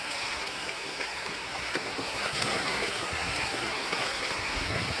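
Small waves of Lake Superior washing against a rocky shore, a steady watery rush, with some low rumble near the end.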